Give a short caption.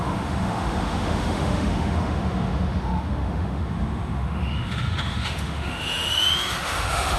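Radio-controlled scale truck driving on asphalt: a steady low rumble.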